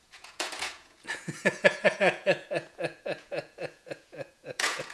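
A man laughing in a long run of short chuckles, about four a second, ending with a sharp in-breath: rueful laughter at a mishap while spilled screws are sorted.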